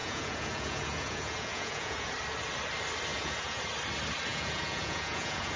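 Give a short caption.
Several farm tractors' diesel engines running steadily under load while towing a stuck semi-trailer truck through mud. The level stays even, with no revving or sudden events.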